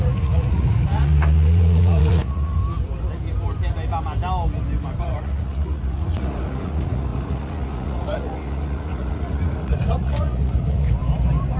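Lamborghini Huracán Super Trofeo race car's V10 engine running at idle, louder for a moment about one and a half seconds in, with a quick rev that rises near the end. People chat over it.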